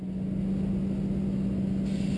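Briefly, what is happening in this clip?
Sportbike engine held at a steady high rev during a burnout, with a heavy low rumble.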